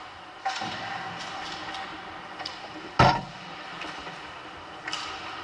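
Ice hockey play around the net: skates scraping on the ice and sticks clacking, with one loud, sharp crack a little over two and a half seconds in.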